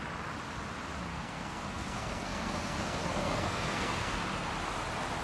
Soundscapes > Urban
City bus engine and passenger transport vehicle. Low-frequency diesel engine rumble. Air-brake hiss during stopping, subtle vibrations from the chassis, tire noise rolling over asphalt. Occasional mechanical rattling and distant urban ambience such as traffic and wind. Recorded on iPhone 15 in Tampere. Recorded on iPhone 15 outdoors at a city bus stop on a busy urban street. Used for study project purposes.
bus, pubic, vehicle